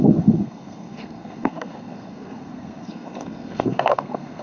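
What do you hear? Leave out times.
Footsteps and handling noise from someone walking a pond bank with a fishing rod.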